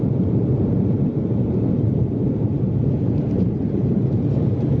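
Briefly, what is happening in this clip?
Steady low engine and airflow noise inside a jet airliner's cabin as it climbs just after takeoff.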